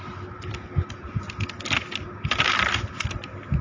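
Paper notebook pages being handled and turned: a run of small clicks and taps, with a louder paper rustle about two and a half seconds in.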